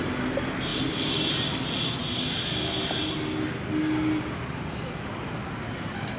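A hot forged steel billhook blade being quenched: water poured from a tin can over the blade hisses into steam and splashes into a water trough.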